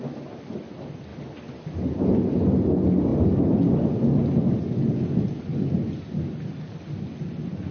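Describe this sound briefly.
Heavy rain falling steadily, with rolling thunder over it.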